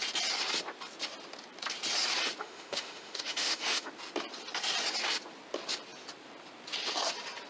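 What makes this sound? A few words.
book pages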